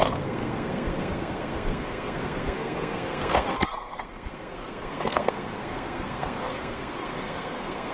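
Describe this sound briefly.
Sea waves washing steadily in a continuous wash of surf.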